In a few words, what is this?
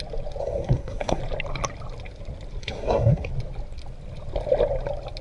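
water splashing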